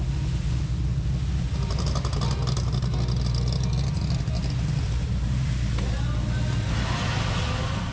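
A vintage car's engine running with a steady, deep rumble.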